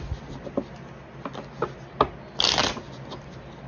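Tarot deck being shuffled by hand. There is a quick fluttering riffle at the start and a longer one a little before three seconds in, with light taps and clicks of cards between.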